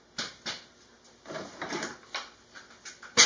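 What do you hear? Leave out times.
A string of irregular knocks and clicks from yellow one-handed bar clamps and wood being handled and set down on a workbench.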